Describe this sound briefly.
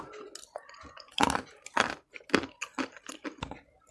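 Close-miked biting and chewing of pieces of Monastyrsky chalk coated in black paste and dusted with chalk powder.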